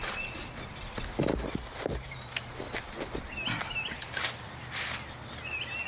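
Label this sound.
landscape stone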